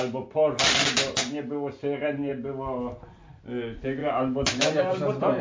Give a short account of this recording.
Dźwięki nagrane w ramach projektu: "Dźwiękohistorie. Badania nad pamięcią dźwiękową Kaszubów." The sounds recorded in the project: "Soundstories. Investigating sonic memory of Kashubians."